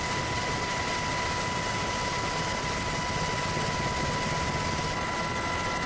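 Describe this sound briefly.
Steady noise of the aircraft filming from above: an even rushing hum with a steady high-pitched whine, changing slightly at each cut between shots.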